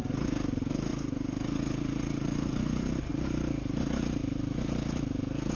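Enduro motorcycle engine running steadily as the bike is ridden over a rough field, heard from the rider's own bike with wind noise on the microphone.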